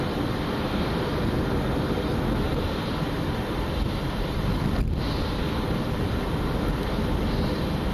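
Road noise of a moving car heard from inside the cabin: a steady low rumble from the tyres and engine with an even hiss over it.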